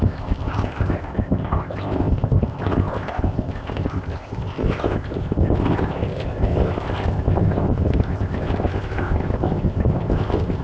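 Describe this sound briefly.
Wind buffeting the microphone over open sea, with water sloshing and splashing, irregular and without any steady engine tone.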